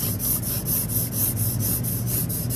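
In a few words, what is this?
pencil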